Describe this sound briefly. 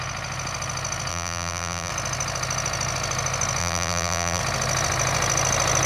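MTZ-80 tractor's four-cylinder diesel engine working steadily under load, pulling a seed drill. It grows steadily louder as the tractor approaches.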